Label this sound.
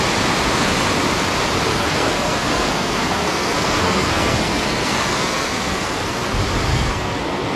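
surf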